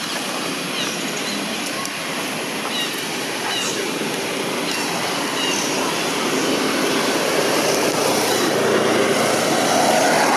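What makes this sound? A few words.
traffic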